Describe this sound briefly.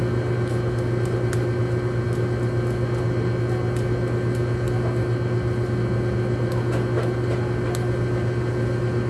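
A steady low mechanical hum runs throughout, and over it come faint, irregular, crisp clicks: a rat nibbling at rodenticide bait pellets.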